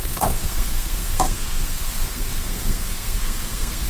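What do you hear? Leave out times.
A few sparse taps on a computer keyboard at irregular intervals, some in close pairs, over a steady low hum.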